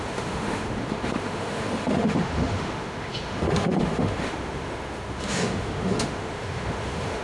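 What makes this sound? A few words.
rooftop tent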